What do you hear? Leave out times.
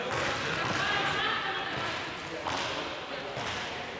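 People talking in a large sports hall, with frequent short thuds and bounces against the floor.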